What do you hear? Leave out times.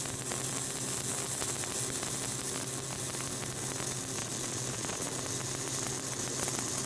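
Stick (shielded metal arc) welding with a 3/32-inch 7018 rod at about 85–90 amps, laying a hot pass in a groove joint.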